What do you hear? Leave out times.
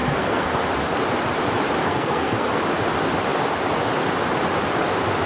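Steady rushing of river water.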